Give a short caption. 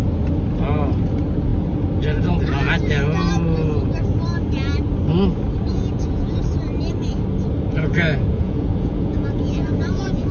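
Steady low road and engine rumble inside a moving car's cabin, with quiet voices talking now and then.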